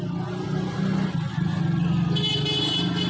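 Road traffic outside: a vehicle engine runs steadily, and a high horn sounds from just past halfway for over a second.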